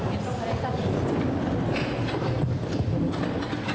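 Indistinct murmur of several voices in a large hall, with a few light knocks and clicks about halfway through.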